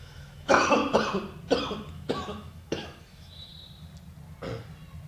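A man coughing, four coughs in quick succession between about a half and two and a half seconds in, then a fainter one near the end, over a low steady hum.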